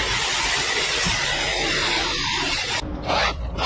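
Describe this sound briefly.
Rake scraping cut plant debris and leaf litter across a concrete path.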